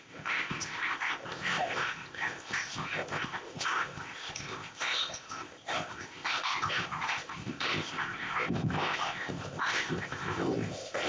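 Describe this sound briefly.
Two French Bulldog puppies play-fighting, making short dog vocal sounds in irregular bursts.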